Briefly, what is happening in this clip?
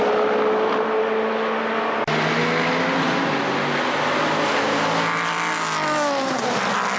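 Le Mans prototype race cars passing at speed, one after another. The engines change pitch through gear changes and drop in pitch as each car goes by.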